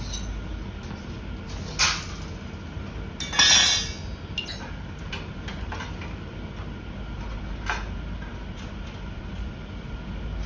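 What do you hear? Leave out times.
Metal clinks and clatter from handling the sheet-metal parts of a gas stove being taken apart, with a few louder clanks.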